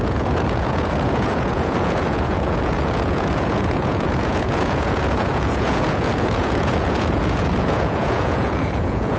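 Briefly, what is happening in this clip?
Wind buffeting the microphone on a ship's open deck, over a steady low rumble of the ship under way at sea.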